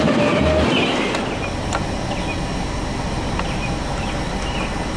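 Outdoor ambience with faint, short bird chirps over a steady background hiss. It gets quieter about a second in, and a few soft clicks follow.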